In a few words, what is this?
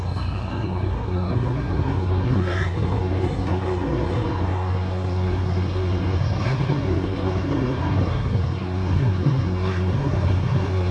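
train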